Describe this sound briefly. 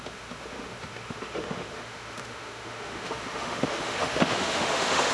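Jeep Wrangler Unlimited Rubicon crawling slowly over a rocky wash, its tyres crunching and popping over loose gravel and stones with the engine running low underneath.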